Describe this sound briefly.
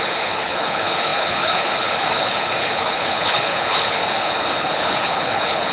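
F-35B Lightning II jet engine running as the jet taxis, a loud steady whine with several held high tones.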